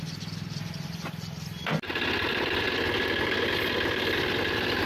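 Massey Ferguson 7250 tractor's diesel engine idling steadily. A fainter low hum comes first, then a sharp click about two seconds in, after which the engine is louder and close by.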